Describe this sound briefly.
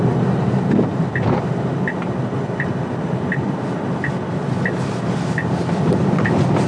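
Steady tyre and road noise inside a Tesla's cabin.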